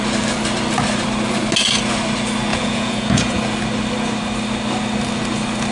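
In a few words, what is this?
plastic parts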